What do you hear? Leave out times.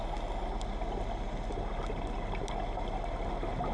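Muffled underwater ambience picked up by a dive camera in its housing: a steady drone with a constant low hum.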